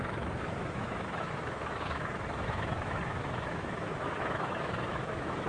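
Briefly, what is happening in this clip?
Two diesel locomotives working hard as they haul a passenger train, heard from a distance as a steady engine throb. It grows gradually louder as the train approaches.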